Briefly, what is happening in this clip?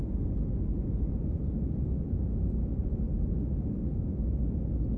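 Airbus A319-112 cabin noise during the climb after takeoff, heard from a window seat: a steady low rumble of the CFM56 engines and rushing air, with a faint steady hum in it.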